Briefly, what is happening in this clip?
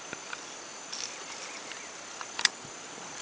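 Steady high-pitched insect chorus, like crickets or cicadas, over faint outdoor background noise.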